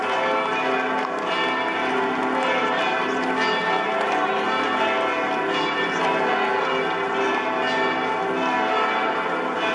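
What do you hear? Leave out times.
Church bells pealing, several bells ringing together without a break.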